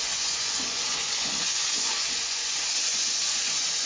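Chopped tomatoes and onions sizzling in oil in a metal kadai while a perforated metal spatula stirs and scrapes through them, with louder stirring strokes about two seconds in and again about three seconds in. The tomatoes are being sautéed down until soft and mushy.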